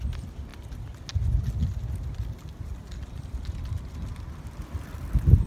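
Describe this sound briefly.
Wind buffeting an outdoor camera microphone beside a road, a low rumble with scattered light clicks.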